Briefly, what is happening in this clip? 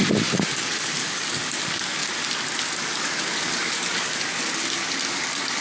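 Heavy rain pouring onto a wet street, a steady loud hiss.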